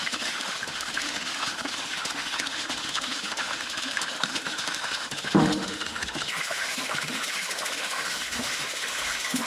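Water running and trickling steadily, with one brief louder sound about five seconds in.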